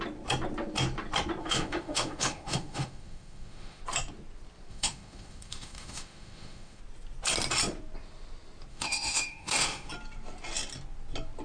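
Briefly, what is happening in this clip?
Honda CB750 finned cylinder block being rocked back and forth and eased up its studs and off the pistons, making bursts of metallic clinking and rattling with short pauses between.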